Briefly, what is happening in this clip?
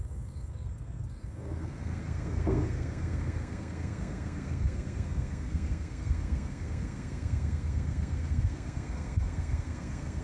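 Outdoor ambience of wind rumbling and buffeting on a phone's microphone.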